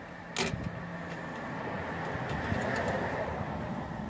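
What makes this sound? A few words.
passing vehicle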